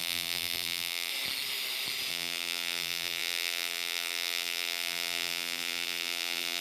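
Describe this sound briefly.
Angle grinder with an abrasive disc cutting and grinding down the steel shaft that sticks up from a seat swivel bearing: a loud, steady grinding over the motor's whine.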